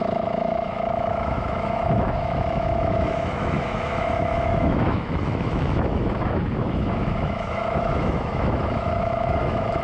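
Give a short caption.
Yamaha dirt bike engine running under way on a dirt trail, heard from a camera mounted low on the bike, with rough-ground rumble and wind on the microphone. The engine note holds steady for stretches and drops away between them as the throttle changes.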